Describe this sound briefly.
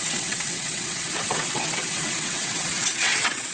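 Steady sizzling hiss from a hot salt-lined pan over a gas burner as whole fish are laid onto it, with a few short knocks as they are set down.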